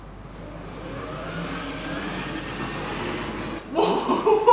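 Self-following electric suitcase's motorised wheels rolling across a tiled floor as it trails its owner, a steady rolling noise. Near the end a man's voice breaks in with a short exclamation.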